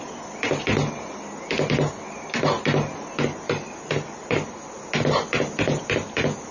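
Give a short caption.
Chukar partridge pecking at a laptop screen with its beak.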